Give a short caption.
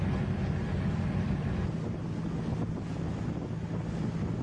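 Boat engine running under way.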